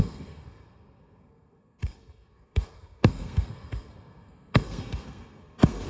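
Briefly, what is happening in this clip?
Aerial fireworks shells bursting overhead in an irregular string of about a dozen loud bangs, each trailing off as it fades. The bangs come in three clusters.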